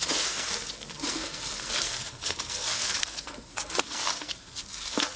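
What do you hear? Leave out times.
Branches, dry leaves and plastic litter rustling, crackling and crinkling as litter is pulled out from under dense bushes by a gloved hand, with many small snaps and crackles.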